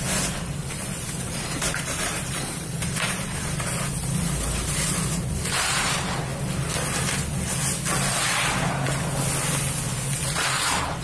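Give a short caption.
Hands squeezing and crumbling soft, dry, powdery red dirt.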